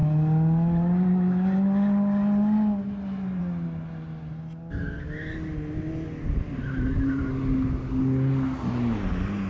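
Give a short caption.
A car's engine revving up and falling back again and again as it is driven hard around tight turns.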